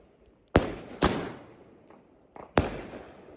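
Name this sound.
firework battery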